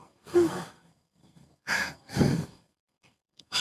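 A person sighing and breathing out heavily, about four short breaths with silence between them.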